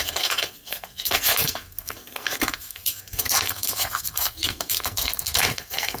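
A foil pouch being torn open and handled, giving a run of irregular crinkles, crackles and rustles.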